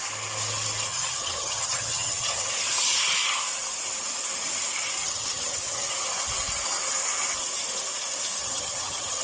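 Chicken, tomato and onion masala sizzling steadily in a pot on the stove while it is stirred with a silicone spatula, the onion frying down into the masala (bhuna).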